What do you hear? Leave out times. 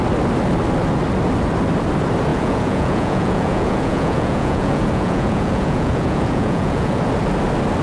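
Super heavy rainstorm pouring down with wind: a steady, loud rush of rain and wind, heaviest in the low end, with no single drops or gusts standing out.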